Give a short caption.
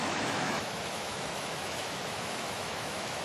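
Shallow stream rushing over rocks and stones, a steady full rush of water.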